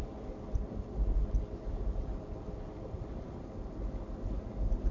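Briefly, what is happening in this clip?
Cabin noise of a 2016 Nissan Versa cruising at highway speed: a steady low road and tyre rumble that swells unevenly.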